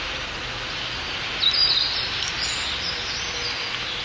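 Steady outdoor background noise, with a few short, high bird chirps about one and a half seconds in.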